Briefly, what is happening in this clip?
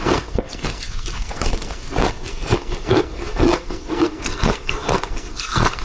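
A person chewing and crunching mouthfuls of frozen shaved ice, close to the microphone: a dense stream of sharp, crackling crunches.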